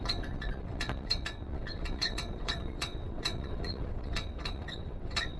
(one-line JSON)
{"title": "Castle Flag, R. do Castelo, Marvão, Portugal - Castle Flag", "date": "2019-06-15 15:48:00", "description": "Castle flag on the wind", "latitude": "39.40", "longitude": "-7.38", "altitude": "850", "timezone": "Europe/Lisbon"}